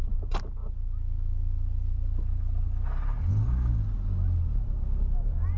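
Volkswagen Polo sedan driving, heard from inside the cabin: a steady low engine and road drone, with the engine note swelling up and back down about halfway through and again briefly near the end.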